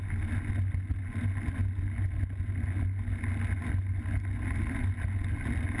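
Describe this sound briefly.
Steady rumble of a cyclocross bike rolling fast over a dirt singletrail, heard through a bar-mounted GoPro: wind on the microphone, tyre and frame vibration, and a few faint knocks from bumps in the trail.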